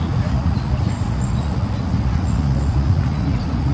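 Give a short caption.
Outdoor ambience: a steady low rumble with short, high insect chirps scattered through it.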